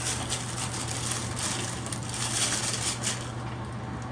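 Thin plastic bag rustling and crinkling in irregular spells as a cat paws and bites at it, dying down near the end.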